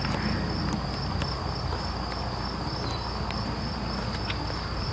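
A steady, high-pitched insect trill, cricket-like, running without a break, over a low rumble.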